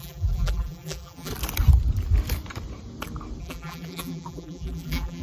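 A person chewing a crunchy snack close to the microphone: crisp crunches and clicks over low chewing thuds, the heaviest about half a second and two seconds in.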